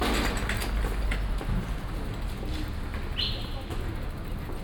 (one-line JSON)
{"title": "place Richelme, Aix-en-Provence, Fr. - market ambience", "date": "2014-01-09 08:40:00", "description": "Place Richelme, food market setup, walk around the market\n(Sony PCM D50, OKM2)", "latitude": "43.53", "longitude": "5.45", "altitude": "207", "timezone": "Europe/Paris"}